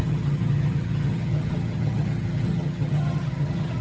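Engine of an antique-style ride car running at a steady speed, a constant low hum heard from aboard the car.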